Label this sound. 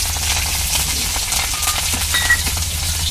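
frying oil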